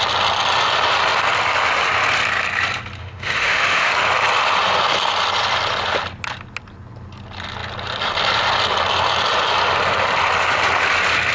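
Motorised Trackmaster toy train running on plastic track, its small geared motor whirring and rattling with the trucks clattering behind it. The sound swells and fades three times as it goes past close by, with a couple of sharp clicks in the second lull.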